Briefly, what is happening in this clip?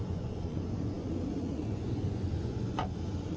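Steady cabin noise of a Boeing 787 airliner: a low rumble and rush of engine and airflow noise.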